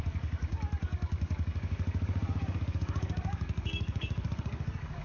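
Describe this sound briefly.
Diesel engine of a private bus labouring up a hill road close alongside.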